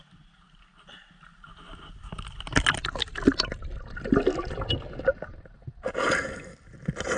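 Hands digging in the sand and gravel of a shallow riverbed to free a buried bottle, heard with the camera underwater: water sloshing and stones scraping in irregular bursts that pick up about two seconds in.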